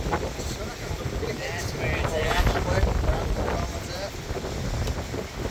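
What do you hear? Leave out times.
Wind buffeting the microphone: a loud, uneven low rumble, with indistinct voices in the background.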